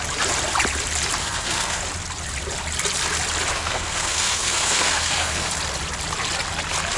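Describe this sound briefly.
Seawater sloshing and trickling among the concrete tetrapod blocks of a breakwater: a steady wash of water noise with a low rumble underneath.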